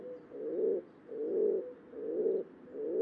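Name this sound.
birds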